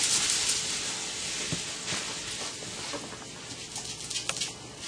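Ink blending tool rubbed over cardstock: a soft, hissy scrubbing that fades over the first few seconds, with a couple of light clicks later on.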